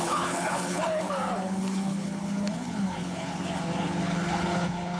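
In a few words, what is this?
race car engine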